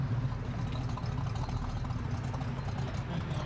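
A car engine idling steadily, with an even low hum from the exhaust.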